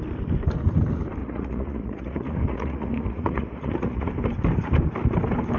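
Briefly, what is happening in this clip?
Chainless mountain bike descending a rough, rocky trail: tyres rumbling and crunching over stones, with a steady stream of rattles and knocks from the bike.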